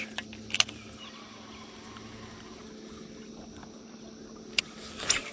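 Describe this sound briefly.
Steady hum of an electric bow-mounted trolling motor, with a few short sharp clicks from the baitcasting rod and reel as the lure is cast and retrieved.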